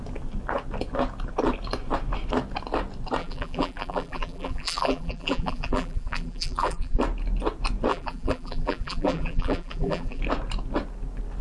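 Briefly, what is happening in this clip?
Close-miked biting and chewing of food: dense, irregular wet clicks and crunches throughout.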